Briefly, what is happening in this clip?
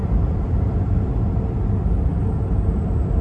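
Semi-truck cruising at highway speed, heard from inside the cab: a steady low engine drone with road noise.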